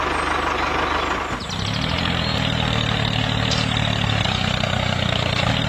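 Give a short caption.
Tractor engine running.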